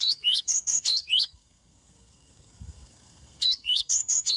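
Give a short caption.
Cinereous tit (gelatik batu) singing loudly.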